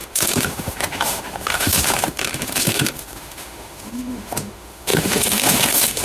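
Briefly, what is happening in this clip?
Makeup packets, sample cards and small boxes being shuffled around in a plastic drawer: rustling and light knocks in several short bursts.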